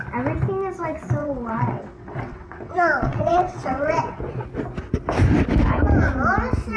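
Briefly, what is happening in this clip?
Young children's high voices talking and babbling.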